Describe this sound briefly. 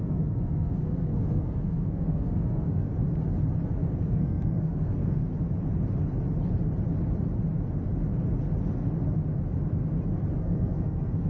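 Steady airplane cabin noise in flight: an even, unbroken rumble of engines and rushing air heard from inside the cabin, strongest low down.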